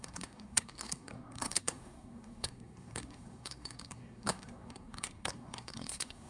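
Poker chips clicking irregularly, sometimes in quick clusters, as players handle their chip stacks on the felt. A faint steady hum runs underneath.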